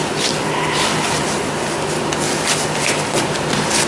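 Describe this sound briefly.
Hands kneading and shaping a ball of bread dough on a silicone baking mat: soft, irregular pats, slaps and rustles, over a faint steady hum.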